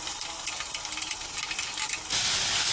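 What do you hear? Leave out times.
Onions and ginger-garlic paste sizzling in oil in a stainless steel kadai while a steel spoon stirs and scrapes them, with many light clicks of the spoon against the pan.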